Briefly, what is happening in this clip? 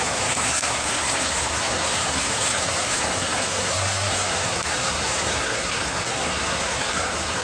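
Shallow mountain creek running over rocks: a steady rush and babble of flowing water, with a few faint clicks.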